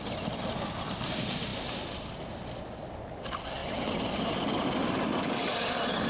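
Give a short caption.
Radio-controlled monster truck driving over gravel, a rough rushing noise of its motor and tyres.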